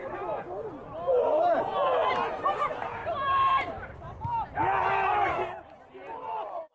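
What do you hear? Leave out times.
Touchline shouting at a Gaelic football match: several men's voices calling out and urging on players, overlapping.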